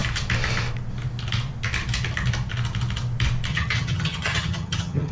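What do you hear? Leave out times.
Typing on a computer keyboard: irregular runs of keystrokes with brief pauses, over a steady low hum.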